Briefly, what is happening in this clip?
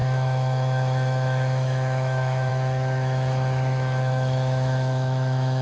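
Echo PB-8010T backpack leaf blower's two-stroke engine running steadily at high throttle, blowing air through its tube.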